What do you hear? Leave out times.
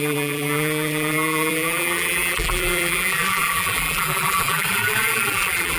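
Snowmobile engine running through deep powder, its pitch rising and falling with the throttle.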